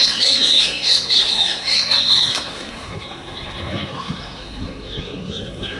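Birds chirping: a dense run of quick, arched chirps for the first two and a half seconds or so, then scattered, fainter calls.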